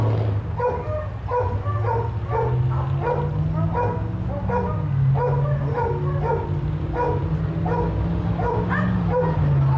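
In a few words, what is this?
dog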